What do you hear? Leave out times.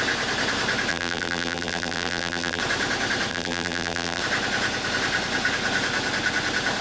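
The boat's own engine running steadily while under way, a constant even drone with a fine rapid pulse.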